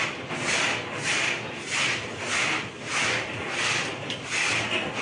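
A baker's hands rubbing and pressing flatbread dough across a wooden peel, a rhythmic swishing stroke about one and a half times a second.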